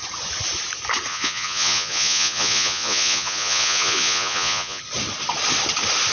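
River water sloshing and splashing around a person moving chest-deep in it, in irregular soft surges about once a second with a few small splashes.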